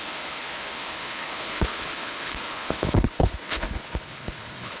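Steady rain falling, heard as an even hiss. Several sharp knocks sound close by: one a little under two seconds in, then a tight, louder cluster just past halfway, followed by a few fainter ones.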